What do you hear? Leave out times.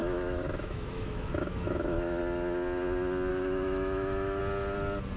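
Kawasaki Ninja RR motorcycle engine accelerating through the gears, its pitch climbing in each gear and dropping back at each shift, over steady wind and road noise.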